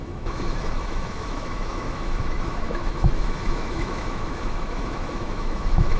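Rushing, churning white water of a river rapid in high water, heard from an inflatable kayak riding through it. A single low knock comes a little past the middle.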